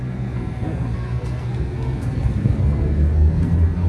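Low rumble of a motor vehicle engine in the street, growing louder in the last second or so.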